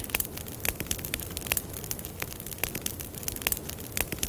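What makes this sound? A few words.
fireplace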